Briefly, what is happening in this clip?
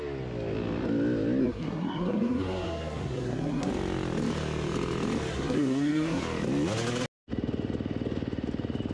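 KTM two-stroke enduro bike engine on rough trail, the throttle worked on and off so the pitch keeps rising and falling.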